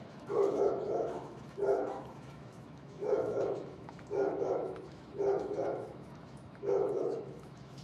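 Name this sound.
dog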